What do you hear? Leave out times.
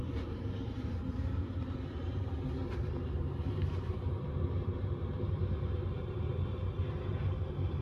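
Steady low drone of the ferry Excellent's engines and onboard machinery, a continuous rumble with several steady low hums.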